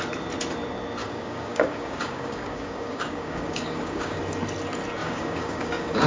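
A man eating a piece of lobster tail: faint chewing and small clicks, with one slightly louder tick about two seconds in and a short sound from his voice near the end.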